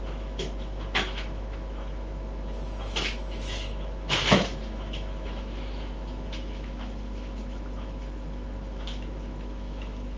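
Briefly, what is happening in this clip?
Steady low electrical hum in a kitchen, broken by a few sharp clicks and knocks of dishes or cupboard.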